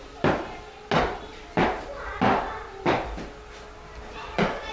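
A child's marching footsteps stamping on a stage floor, one heavy step about every two-thirds of a second, each echoing briefly.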